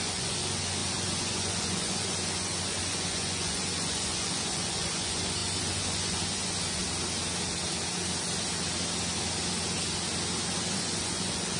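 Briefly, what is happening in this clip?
Gravity-feed compressed-air paint spray gun hissing steadily as paint is sprayed onto a car's bonnet, over a steady low hum.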